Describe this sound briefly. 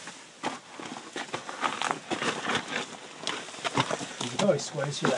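Irregular scuffing, scraping and rustling of a person crawling over rock and loose stones under mine timbers.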